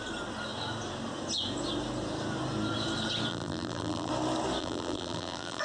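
A low, steady engine hum from a distant motor vehicle swells over a few seconds and fades near the end. A few faint bird chirps come over it.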